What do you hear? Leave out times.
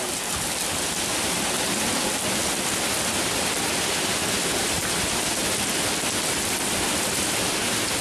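Heavy, steady rain from a tropical storm pouring onto pavement and lawn, driven by strong wind.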